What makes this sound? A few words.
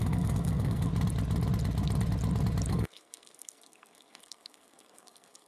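rain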